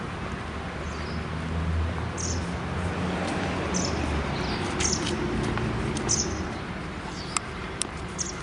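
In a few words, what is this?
bird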